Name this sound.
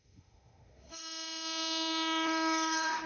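train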